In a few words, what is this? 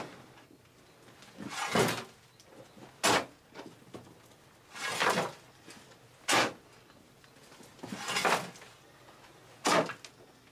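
shovel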